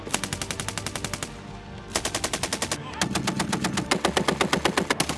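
An M2 .50-calibre heavy machine gun fires in bursts at about ten shots a second. There is a burst of about a second, then a short one, then a longer burst of about two and a half seconds that runs on to the end.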